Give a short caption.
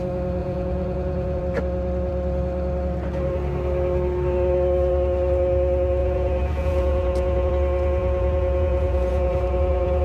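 Bay-Lynx volumetric concrete mixer running steadily while producing a dry mix: a low engine rumble under a steady mechanical whine.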